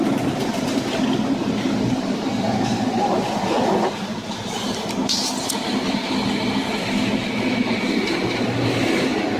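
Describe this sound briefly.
Steady drone of a ship's engine under rushing wind and sea noise as the ship pitches through heavy storm waves.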